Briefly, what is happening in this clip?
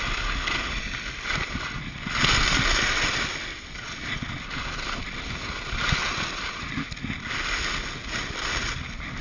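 Skis sliding and scraping over packed snow, with wind rushing over the microphone of a skier's mounted camera.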